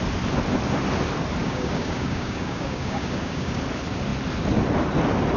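Wind buffeting the microphone over the rush of sea water, growing louder near the end.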